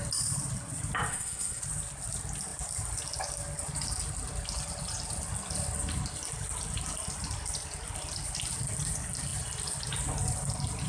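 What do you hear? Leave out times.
Surmai (kingfish) slices sizzling steadily in oil on a flat tawa, just after being flipped and given a little more oil.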